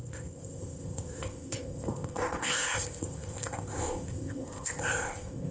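A person lets out two sudden, short, breathy bursts. The first, about half a second long, is the louder; the second comes near the end.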